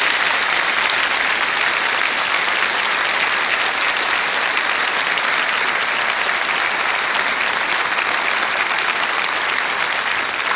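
A large audience applauding, a steady dense patter of many hands clapping that begins to die down at the very end.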